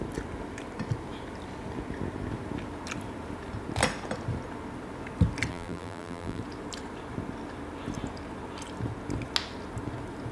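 Chewing, with scattered sharp crackles of cooked spiny lobster shell being pried apart by hand; the loudest cracks come about four, five and nine seconds in.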